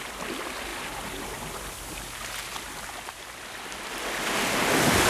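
Sea waves washing on the shore, a soft even rush that swells again near the end.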